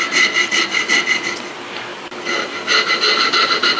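Steel riffler file rasping the wooden buttstock's receiver inletting in quick, short, repeated strokes, several a second, with a brief lull about halfway through. The strokes are relieving high spots where the receiver bears on the wood.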